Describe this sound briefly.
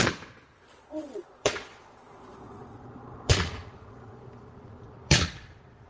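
World Class Fireworks 10-ball Roman candle firing.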